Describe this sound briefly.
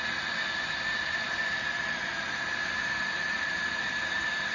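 Handheld gas torch burning with a steady hiss and a high whistle running under it as it heats copper pipe joints for soldering.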